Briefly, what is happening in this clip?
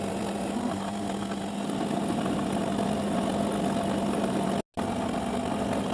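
Small CNC milling machine running steadily as its spindle drives a small end mill through an aluminium plate.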